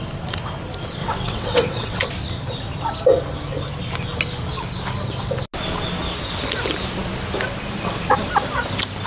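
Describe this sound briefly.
Chickens clucking in the background, with scattered short clicks and smacks of someone eating by mouth.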